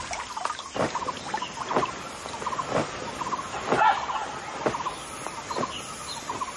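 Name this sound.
bird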